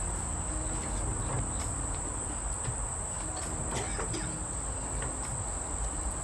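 A steady, high-pitched insect drone, held on one unbroken pitch, over a constant low rumble.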